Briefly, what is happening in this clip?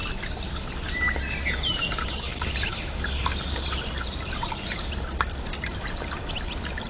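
Several woodland birds singing, with runs of rapid high notes coming several times, over a soft trickle of water.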